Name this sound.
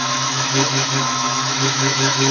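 wood lathe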